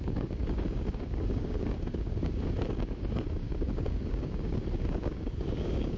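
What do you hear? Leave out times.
Wind rushing and buffeting the camera's microphone in a tandem skydive freefall.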